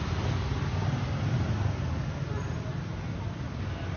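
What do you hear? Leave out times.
Honda SH Mode scooter engine idling steadily on its stand.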